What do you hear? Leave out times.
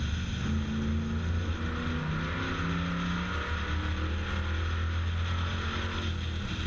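Bomber-class stock car's engine under race power, heard from a camera on the hood.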